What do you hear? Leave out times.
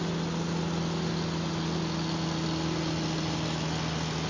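Diesel engine and hydraulics of a tree-harvester machine running steadily under load while its harvester head works felled trunks.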